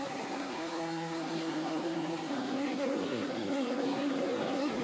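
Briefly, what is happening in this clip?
Motorboat engine running at speed, a steady drone, mixed with wind buffeting the phone's microphone and rushing water.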